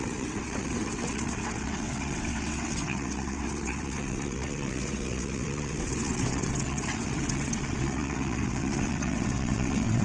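Low, steady rumble of road traffic that grows gradually louder toward the end.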